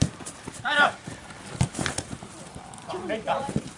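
Footballers shouting to each other across a grass pitch, about a second in and again past three seconds, over a few scattered sharp thuds of play.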